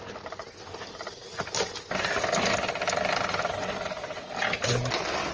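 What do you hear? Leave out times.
Hand-cranked rubber sheet roller mill turning, its geared iron rollers rattling steadily as a wet sheet of coagulated latex is squeezed thin between them, with a few sharp clicks.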